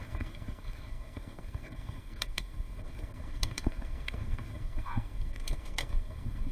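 Wind buffeting the microphone of a moving bicycle as a low steady rumble, with a few sharp clicks in quick pairs about two, three, and five and a half seconds in.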